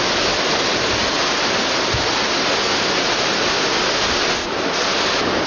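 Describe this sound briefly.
Steady, even rushing noise of wind and sea on a ship's deck.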